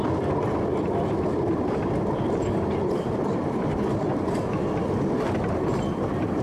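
Open four-wheeled narrow-gauge passenger carriage running along the track: a steady rumble and rattle of wheels on rails, with occasional clicks of the rail joints.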